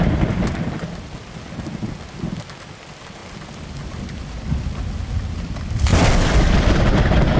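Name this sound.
thunderstorm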